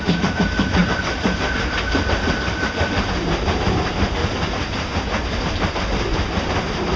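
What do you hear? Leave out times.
Boat underway: steady rushing and slapping of water along the hull, with wind on the microphone. A faint, steady, high whine comes and goes.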